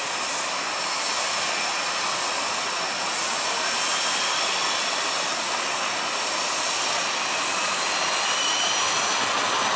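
Two model gas turbines in large-scale RC Bell 206 JetRanger helicopters spooling up on the ground: a steady rushing turbine noise with a high whine, growing louder about two-thirds of the way in.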